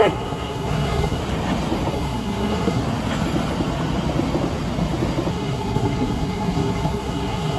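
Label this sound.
train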